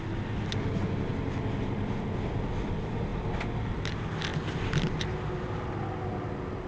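Mercedes-Benz Citaro C2 Euro 6 city bus engine idling steadily at a stop, a low hum with a few sharp clicks, one at the very start and a small cluster a little past the middle.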